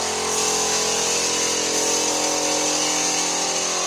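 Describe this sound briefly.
Small air compressor's motor running steadily while a paint spray gun on its hose hisses, the spray starting and stopping several times as the trigger is worked.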